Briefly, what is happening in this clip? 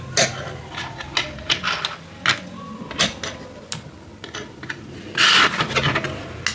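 Small plastic toy kitchen pieces clicking and clattering as they are handled and set down on a tabletop.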